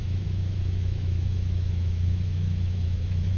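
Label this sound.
machine hum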